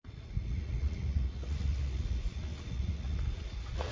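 Wind buffeting the microphone outdoors: an uneven low rumble over a steady hiss, starting after a brief moment of silence.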